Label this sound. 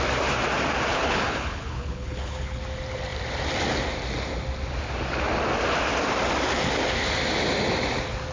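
ocean waves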